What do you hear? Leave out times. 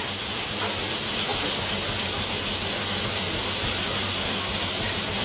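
Dog running on a carpet-belt dog treadmill: the belt and its frame give a steady rattling rumble under the dog's running.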